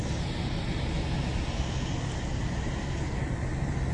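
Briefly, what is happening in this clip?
Steady street noise dominated by the low rumble of passing car traffic.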